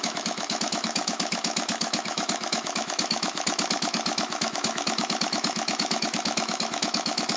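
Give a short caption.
A small hand-built model Centaur engine running steadily, with a fast, even train of sharp firing beats.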